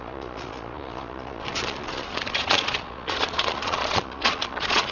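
Plastic cheese packaging crinkling as bagged cheeses are handled and set into a clear plastic bin, in irregular crackly bursts that begin about two seconds in.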